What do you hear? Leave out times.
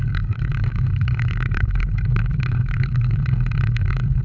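Steady wind rushing over the microphone of a bicycle-mounted camera, with a low rumble from road tyres rolling on asphalt at riding speed.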